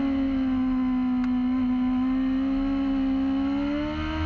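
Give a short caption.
Racing motorcycle engine at high revs heard from on board.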